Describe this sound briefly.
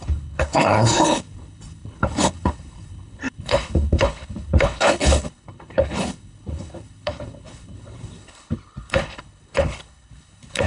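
Large kitchen knife chopping fresh green beans on a wooden cutting board: a string of irregular sharp knocks of the blade striking the board.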